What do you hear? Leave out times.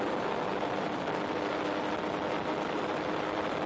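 Rotax 914 turbocharged flat-four engine and pusher propeller of a Tandem Dominator gyroplane running steadily in flight, heard from the open seat over a loud rush of air. The engine note drifts slightly up and down in pitch.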